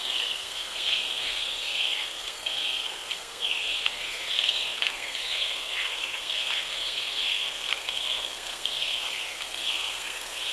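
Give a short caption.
Insect chorus in the woods: a steady high buzzing that swells and fades in uneven pulses.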